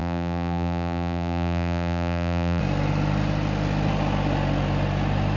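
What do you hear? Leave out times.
New Holland tractor's diesel engine running steadily under load as it pulls a rotary tiller through a flooded paddy field.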